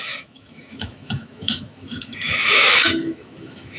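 A few faint, sharp clicks of a small plastic battery box and its thin wires being handled, then a soft rushing sound about two and a half seconds in.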